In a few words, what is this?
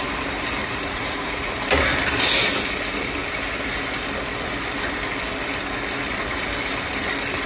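frying pan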